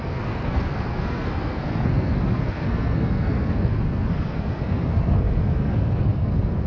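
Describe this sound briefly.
Wind buffeting the camera microphone: a steady low rumble of rushing air that swells and eases gently.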